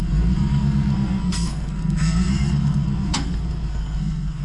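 Jeep Cherokee engine running steadily at low speed as it is driven slowly over rocky off-road ground, with a single sharp knock about three and a half seconds in.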